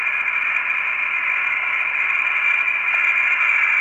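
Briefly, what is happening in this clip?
Steady, loud hiss on the Apollo air-to-ground radio voice link, an open channel carrying no words.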